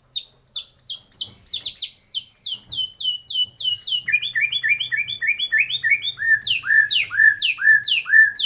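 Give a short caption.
White-rumped shama (murai batu) singing.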